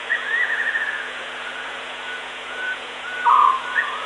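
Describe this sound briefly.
Night-time bush calls: repeated rising calls and quick trills.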